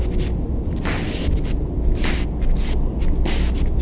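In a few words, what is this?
footsteps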